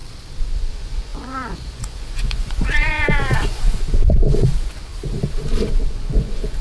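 Long-haired orange tabby cat meowing twice: a short meow about one and a half seconds in, then a longer, higher, wavering meow a second later. The meows are followed by low rumbling thumps, which are the loudest part.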